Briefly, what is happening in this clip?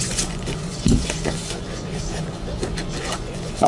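Cardboard trading-card boxes being handled and opened with gloved hands.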